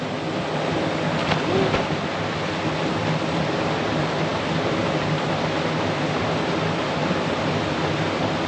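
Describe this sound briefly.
Stream water rushing steadily.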